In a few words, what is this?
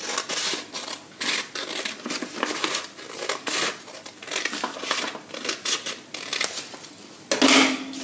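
scissors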